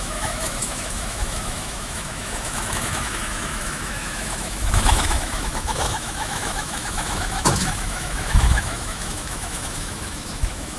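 Pigeons cooing faintly, with a few brief noisy bursts about five and seven and a half seconds in and a low thump about eight and a half seconds in.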